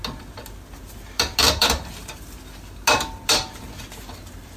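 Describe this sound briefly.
Sharp metal clicks and clinks as the handbrake cable is worked free of a Peugeot 107's rear drum brake, coming in small clusters.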